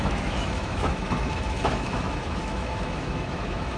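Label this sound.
diesel locomotive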